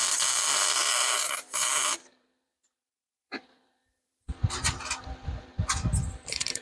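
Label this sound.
welder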